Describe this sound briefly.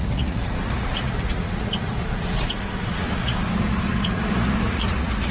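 Tractor engine running steadily under way, heard from inside the cab, with a faint whine that rises and falls and scattered light clicks and rattles.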